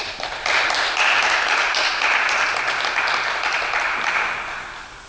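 Audience applauding: a crowd's clapping that starts right away, swells within about a second, and dies away near the end.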